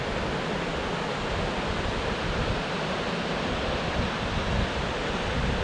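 Steady rushing noise of flowing creek water, with uneven low wind rumble on the microphone underneath.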